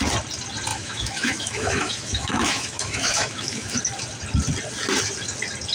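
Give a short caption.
Clear plastic shrink-wrap crinkling and tearing as it is peeled off a cardboard board-game box, in irregular crackles with a few sharper snaps.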